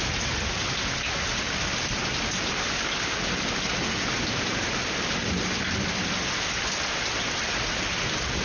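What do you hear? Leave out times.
Steady rain falling, with low rolls of thunder that come and go several times.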